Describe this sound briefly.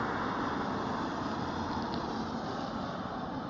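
Road traffic: a vehicle going by on the road.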